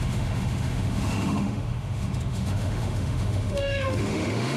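Oldsmobile Cutlass 442's V8 running with a steady deep exhaust note, revving up and back down near the end; a brief high squeal sounds about four seconds in.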